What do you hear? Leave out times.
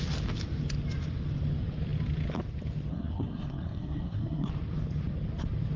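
Steady low background rumble with a handful of sharp clicks scattered through it.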